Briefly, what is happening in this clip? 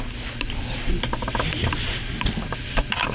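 Handling noise from a plush toy and the camera being moved about by hand: scattered soft rustles and light clicks over a faint low hum.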